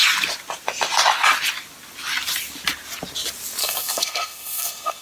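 Pages of a large picture book being handled and turned: paper rustling and crinkling with several sharp clicks and taps, the loudest a little over a second in, then quieter rustles.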